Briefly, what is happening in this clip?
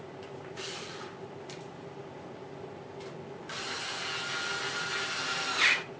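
Cordless drill-driver driving screws back into a washing machine's panel in short runs.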